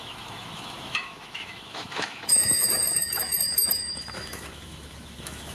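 A bicycle bell ringing for about two seconds, starting suddenly a little before the middle, after a few short knocks and clatters.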